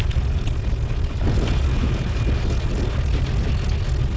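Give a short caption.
Steady low rumble of wind buffeting the microphone while riding a bicycle.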